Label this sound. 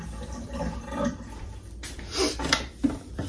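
water tap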